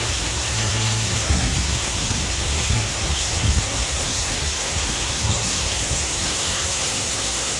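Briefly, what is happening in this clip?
Large waterfall: falling water and spray making a steady, even rush of noise.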